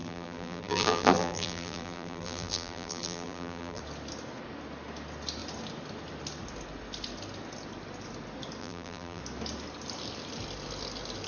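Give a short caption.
Tap water running into a stainless steel sink and splashing over a shucked rock oyster held under it.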